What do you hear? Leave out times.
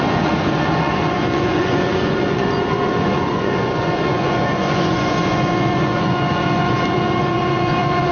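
Claas Jaguar 970 forage harvester's MAN V8 engine running steadily under load while it chops sorghum. A low drone carries a steady whine of several pitches on top.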